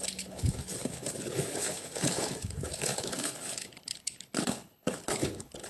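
Clear plastic wrapping and packing tape on a cardboard box crinkling and tearing as hands pull the box open, an irregular run of crackles with a short break about four seconds in.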